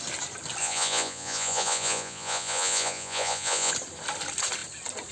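Hands swishing and squeezing leafy greens (saag) in a metal bucket of water: irregular splashes and sloshes, a few sharper than the rest.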